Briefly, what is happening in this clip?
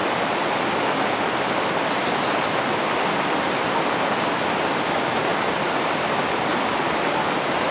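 Steady rushing of a river flowing toward a waterfall, a constant loud wash of water.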